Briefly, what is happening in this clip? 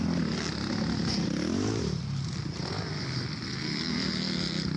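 Dirt bike engines revving up and down as the bikes ride around a motocross track, the pitch rising and falling through the throttle and gear changes.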